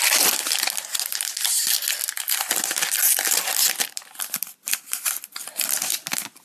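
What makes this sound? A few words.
foil wrapper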